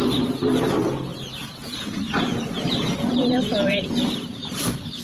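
A flock of day-old broiler chicks peeping, many short high chirps overlapping without pause, with a few knocks among them.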